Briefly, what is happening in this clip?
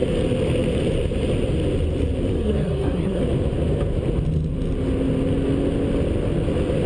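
BMW 1 Series M Coupe's twin-turbo 3.0-litre inline-six pulling hard under load, held mostly in third gear. Heard from inside the cabin, its pitch rises and falls gently through the corners, with a few brief dips in level, over steady tyre and wind noise.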